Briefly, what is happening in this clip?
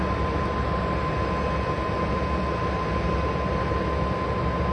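Boeing 737-800 airliner running steadily at the stand before pushback: a constant whine over a broad jet rumble.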